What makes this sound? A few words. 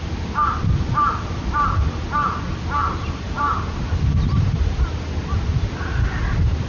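crow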